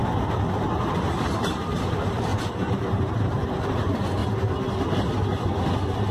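A modern street tram rolling past close by on its rails amid street traffic, a steady rumble with no sharp knocks.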